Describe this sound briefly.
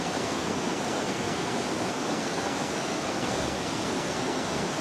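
A waterfall's water cascading over rocks and boulders: a steady, loud rush of falling water that never changes.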